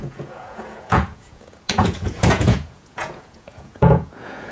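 Wooden shaker-style cabinet door on soft-close hinges being opened and shut, with a knock about a second in, a cluster of knocks and rubbing in the middle, and the loudest knock about four seconds in.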